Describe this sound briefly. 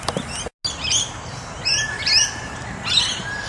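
A horse cantering on grass, its hoofbeats faint under distant voices.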